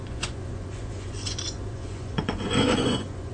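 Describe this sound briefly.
Clear plastic window piece being worked out of a small diecast metal toy van body: a few light clicks.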